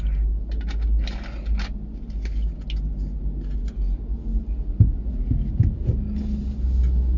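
Street ambience picked up by a handheld phone microphone: gusts of wind rumbling on the mic, with scattered clicks and rustles about a second or two in and a few dull knocks later. Near the end, a car's tyre and engine noise rises as it approaches.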